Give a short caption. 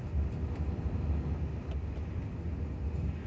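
TGV POS high-speed train running in past a station platform: loud rolling noise with a steady whine.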